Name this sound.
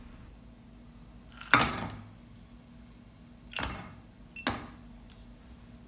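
saucepan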